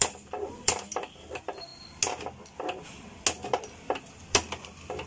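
Sharp metal knocks, roughly one a second with lighter taps between, as a steel rod (an old cooler shaft) is struck against a mixer grinder's threaded motor coupler to knock it round and unscrew it from the shaft.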